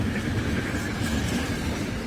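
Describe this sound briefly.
DB Cargo class 152 electric locomotive passing at speed at the head of a container freight train.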